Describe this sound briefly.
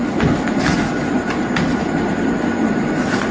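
A sheet of paper being folded by hand: soft rustling and a few short, crisp crackles as the folds are pressed, over a steady background hiss.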